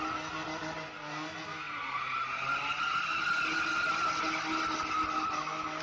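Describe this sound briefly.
Car tyres squealing continuously as a convertible spins donuts, the squeal wavering in pitch and dropping away briefly a few times, with the engine running hard underneath.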